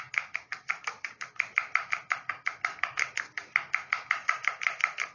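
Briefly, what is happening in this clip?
Metal spoon clinking against a glass bowl in rapid, even strokes as malai is beaten with sugar to make it fluffy.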